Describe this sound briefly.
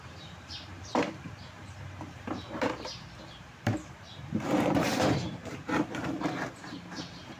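Metal hand tools, a screwdriver and a long metal rod, knocking and scraping against a washing machine's plastic tub and pulley hub as it is pried apart: a few sharp irregular knocks.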